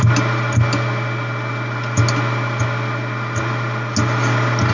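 About six or seven faint, irregularly spaced clicks from working a computer's input devices while editing, the first two the loudest. A steady low hum runs underneath.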